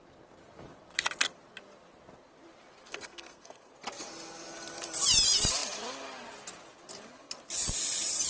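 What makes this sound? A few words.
tile cutting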